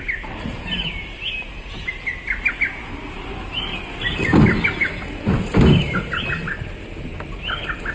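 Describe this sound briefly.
Small songbirds chirping over and over.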